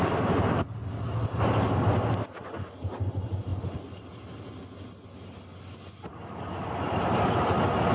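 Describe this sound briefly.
The engine of a Northwest 80-D cable shovel running steadily.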